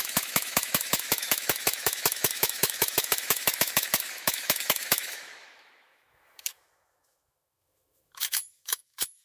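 Kalashnikov USA KP-9 9mm semi-automatic AK-style pistol fired in a long rapid string, about five or six shots a second for roughly five and a half seconds, with the echo trailing off after the last shot. After a pause, a single shot, then three or four more spaced shots near the end.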